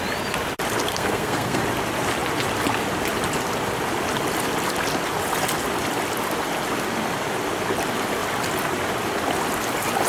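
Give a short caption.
Shallow stream running over stones, a steady rushing, with a few sharp clicks on top.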